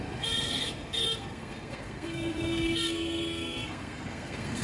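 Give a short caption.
Street traffic running steadily, with vehicle horns honking: one short toot early.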